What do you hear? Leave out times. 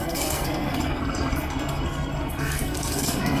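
Low background hum with faint rustling of silk saree fabric as it is handled and spread out.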